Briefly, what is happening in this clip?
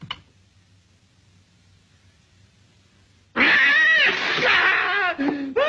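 A cat yowls and meows loudly several times, each call arching up and down in pitch.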